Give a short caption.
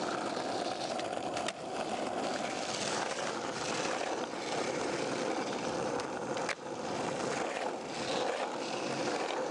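Skateboard wheels rolling over rough asphalt, with a few sharp clacks from the board.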